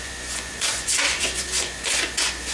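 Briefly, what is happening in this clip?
A tarot deck being shuffled and handled by hand: irregular short papery riffles and snaps.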